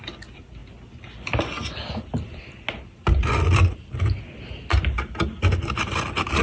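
Irregular handling noise: rubbing and scraping with sharp clicks and dull bumps, starting about a second in and loudest around three seconds in.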